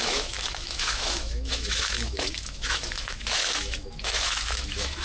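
Leaves rustling and crackling as lychee branches are handled and brushed close to the microphone, in irregular bursts with small sharp snaps.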